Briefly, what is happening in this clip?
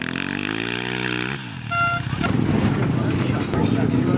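Off-road enduro motorcycles racing on a dirt special test, their engines revving up and down again and again as the riders accelerate, shift and back off through the turns.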